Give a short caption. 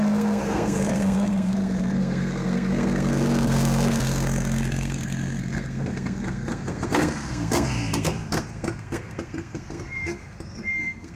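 Rally car engines running loud as cars drive past close by.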